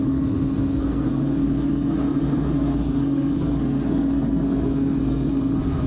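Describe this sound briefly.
Lambretta racing scooter's two-stroke engine at high revs, heard onboard.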